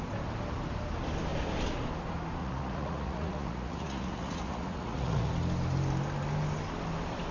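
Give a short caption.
Road traffic on a busy city street.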